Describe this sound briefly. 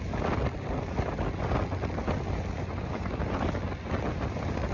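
Railway noise.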